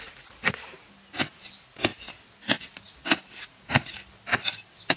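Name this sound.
digging tool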